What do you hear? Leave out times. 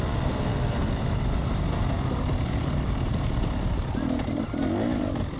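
Enduro motorcycle engine running while ridden off-road, its note rising and falling with the throttle over a steady low rumble.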